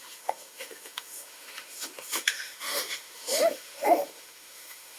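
Baby macaque giving two short calls about half a second apart, a few seconds in, among scattered small clicks and rustles.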